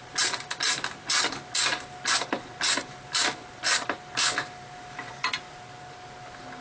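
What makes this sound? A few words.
ratchet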